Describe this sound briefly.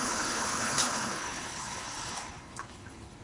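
Bridgeport vertical mill spindle running in high gear, a steady whir and hum.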